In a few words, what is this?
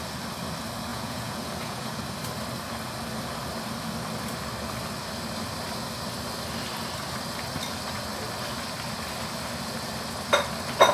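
simmering curry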